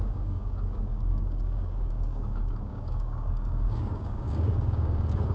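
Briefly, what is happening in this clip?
Old pickup truck's engine and exhaust heard from inside the cab while driving.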